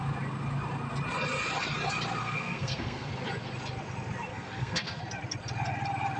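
Small motor vehicle's engine running at a steady, low hum while driving, with road and wind noise over it.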